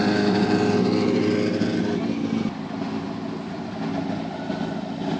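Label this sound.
race car engine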